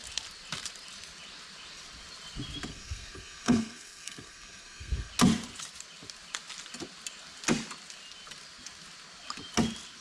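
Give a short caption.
A hand blade chopping into wood, in single sharp strikes.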